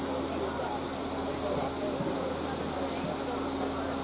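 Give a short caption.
Cab of LMS Jubilee class steam locomotive 45596 Bahamas standing with steam up. There is a continuous steady hiss and roar of steam and fire from the boiler backhead and open firebox, with a low steady hum and a steady tone underneath.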